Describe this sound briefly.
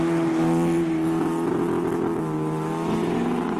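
Racing engines revving hard and rising and falling in pitch as cars and a speedway motorcycle slide on a dirt track, with abrupt changes between clips.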